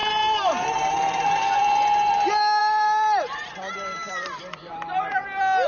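Spectators shouting long drawn-out calls of support, several voices overlapping. Each call is held at a steady high pitch for a second or more and drops off at the end. Crowd chatter runs underneath.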